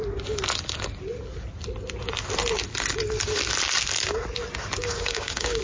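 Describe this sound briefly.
A British Longhair cat biting and kicking a crinkly fabric toy: irregular crinkling, crunching and rustling of the toy's material.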